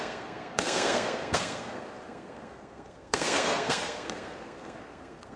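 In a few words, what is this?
fireworks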